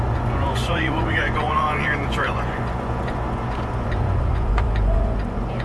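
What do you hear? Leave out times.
Semi truck's diesel engine running, heard from inside the cab as the truck rolls slowly.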